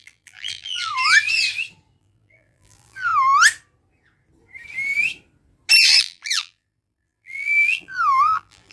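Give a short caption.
Pair of Indian ringneck parakeets calling: a string of short squawks and whistled calls, many of them dipping in pitch and rising again, broken by short pauses.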